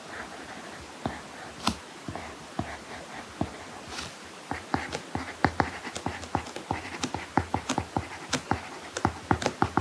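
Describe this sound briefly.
Apple Pencil nib tapping and scratching on an iPad Pro screen fitted with a paper-like matte screen protector.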